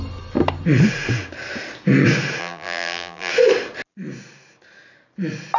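A man panting hard while exercising: quick, heavy breaths about two a second, then a pause. A quick run of sharp clicks follows near the end.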